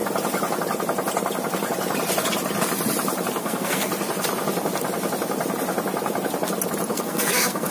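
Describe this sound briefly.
An engine running steadily with a fast, even pulse, with a few faint clicks over it.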